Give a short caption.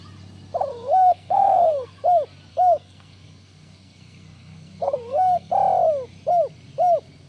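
Spotted dove cooing.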